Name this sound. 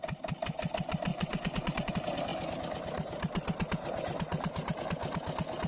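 diesel engine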